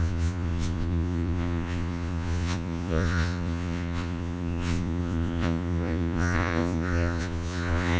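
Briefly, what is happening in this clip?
Voices of people talking in the background over a steady low rumble, with a few short snatches of talk scattered through.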